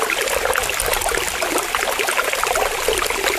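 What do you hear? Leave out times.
Shallow water pouring and trickling steadily through a bamboo-slat screen into a woven basket, with many small splashes from a mass of small puti fish flapping in the flow.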